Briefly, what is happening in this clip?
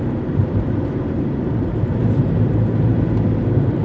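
Car engine and road rumble heard from inside the cabin while driving.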